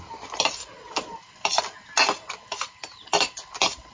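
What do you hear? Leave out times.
Cutlery clicking and scraping on a plate in quick, irregular strokes while someone eats fried noodles.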